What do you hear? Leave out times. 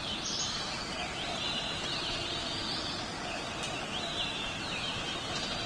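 Birds chirping and calling in repeated short phrases over a steady hiss of background noise.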